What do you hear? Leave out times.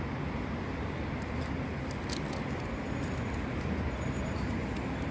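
Steady road-traffic rumble heard from an open-air terrace.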